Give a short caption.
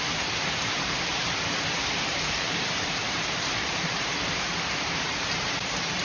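Steady rain falling on forest trees: an even, unbroken hiss with a few sharper drop taps here and there.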